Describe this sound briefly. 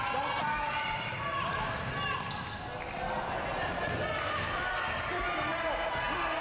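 Basketball game sounds in a gym: a ball dribbling and bouncing on the hardwood court under steady voices of players, coaches and spectators.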